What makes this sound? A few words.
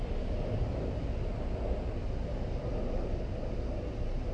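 siren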